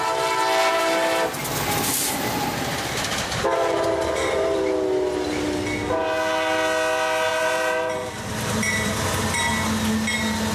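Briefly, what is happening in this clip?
Diesel locomotive air horns sounding three long multi-note blasts.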